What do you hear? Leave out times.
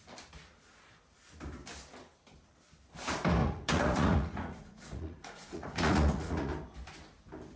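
A large, heavy plastic tub-surround wall panel being pushed and shifted into place against the wall framing by hand.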